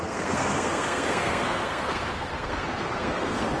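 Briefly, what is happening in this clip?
Sea surf: small waves breaking and washing up the shore.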